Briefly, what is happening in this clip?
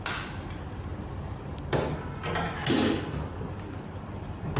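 Hard plastic knocks and clatter as the white plastic handpieces of an EMS body-sculpting machine are handled and hung on their holder brackets: about six separate knocks.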